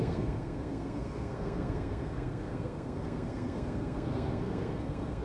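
Gale-force storm wind and heavy surf breaking on a rock breakwater: a steady, dense rumble, with now and then a brief hiss of spray.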